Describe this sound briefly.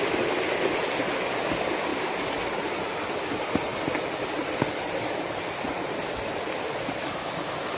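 Shallow forest stream running over stones, a steady rush of water.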